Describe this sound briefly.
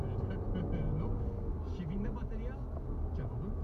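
Steady low rumble of a car driving, heard from inside the cabin, with indistinct talking over it.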